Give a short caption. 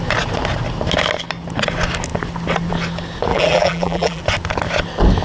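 Footsteps on a concrete driveway with irregular clicks and knocks.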